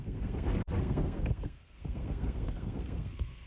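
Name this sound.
wind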